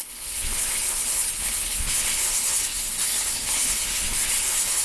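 Steady frying sizzle, like food on a hot griddle, fading in over the first moment and then holding even, with a few soft low bumps.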